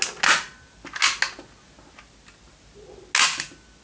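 Nikon F3's focal-plane shutter firing with the mirror locked up, so there is no mirror slap: a sharp click about half a second in, a quicker double click just over a second in, and another sharp click near the end.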